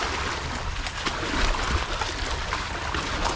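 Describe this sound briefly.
Chickens clucking.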